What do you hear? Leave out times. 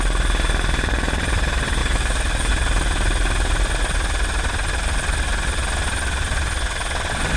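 Helicopter in flight, heard from inside the cabin with the door open.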